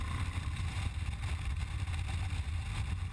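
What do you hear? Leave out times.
Cruiser motorcycle engine pulling away from a stop.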